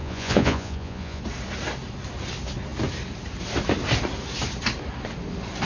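Two grapplers rolling on vinyl-covered foam mats: bodies scuffing and thumping on the mat, with sharper thuds about half a second in, around three and a half seconds in and near the end.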